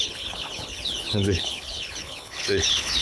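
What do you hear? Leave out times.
Many small birds chirping and peeping together in a dense, continuous high chatter, with a couple of short voiced sounds over it.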